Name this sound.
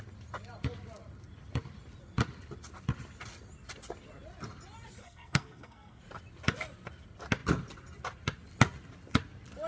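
basketball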